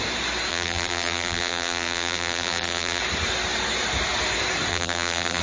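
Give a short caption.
Shop vacuum running steadily.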